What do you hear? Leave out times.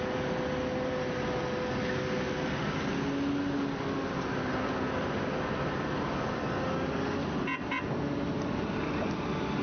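A Komatsu PC800LC hydraulic excavator working under load, its diesel engine running steadily with several whining tones over a low rumble as it digs and swings a bucket of soil.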